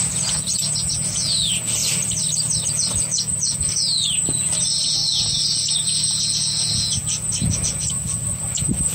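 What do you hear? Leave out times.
Birds chirping with quick rising and falling calls, over a faint steady low hum.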